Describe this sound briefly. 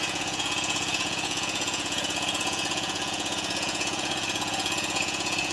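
Fishing boat's engine running steadily under way, a constant drone with no change in speed.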